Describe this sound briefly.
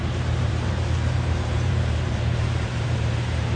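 A steady low machine hum with an even hiss, unchanging throughout.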